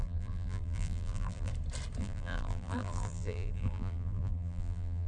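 A small cardboard toy box being handled, with scattered clicks, taps and crinkles of packaging and a few short murmurs, over a steady low hum.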